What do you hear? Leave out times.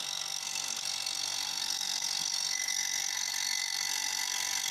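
Electric vacuum pump running steadily as it pumps the air out of a bell jar.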